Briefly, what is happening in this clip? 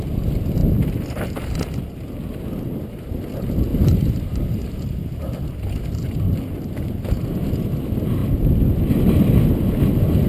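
Wind rushing over a helmet camera's microphone and a downhill mountain bike's tyres rolling over dirt and loose gravel at speed.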